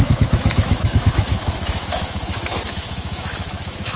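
Motorcycle engine running at low speed on a dirt track, its exhaust beating in an even, fast pulse; loudest at first, then fading as the bike pulls away.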